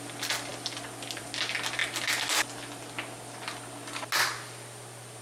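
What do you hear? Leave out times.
Thin plastic bag crinkling softly as raw chicken breast is worked out of it.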